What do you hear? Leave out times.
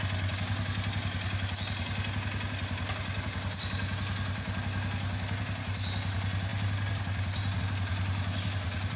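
2018 Arctic Cat Alterra 500 ATV engine idling steadily, with no revving.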